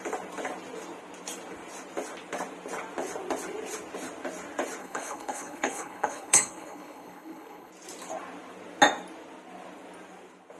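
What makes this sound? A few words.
spoon in bowl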